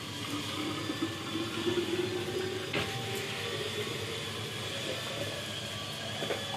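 Hot water being poured into a bottle, the pouring note rising steadily in pitch as the bottle fills, then a sharp click a little under three seconds in, over a steady hiss.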